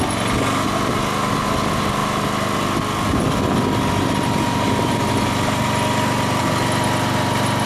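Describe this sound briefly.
The small engine of a Thiermann compact auger machine running steadily.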